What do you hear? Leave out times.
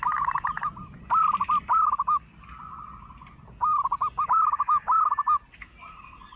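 Zebra dove (perkutut) giving its rattling 'kerot' call: short trilled phrases repeated again and again with brief pauses between them.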